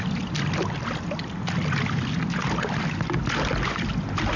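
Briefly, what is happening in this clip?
Children splashing water: irregular splashes and drips over a steady low hum.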